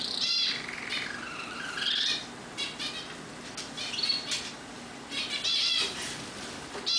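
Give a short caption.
Roller canary singing: short, fast-trilled phrases repeated over and over with brief gaps, broken by sharp clicks.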